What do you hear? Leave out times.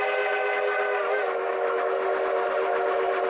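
Steam whistle of the narrow-gauge D&RGW K-36 2-8-2 #482, blowing long chime blasts with short breaks, the signal for a grade crossing.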